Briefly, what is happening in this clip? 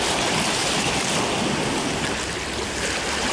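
Small sea waves washing and breaking against shoreline rocks, a steady rushing wash.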